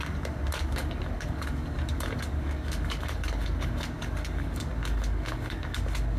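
A paper packet of fried-chicken breading mix being tapped and shaken over a plastic tub, giving quick irregular clicks and rustles as the powder pours out, over a steady low hum.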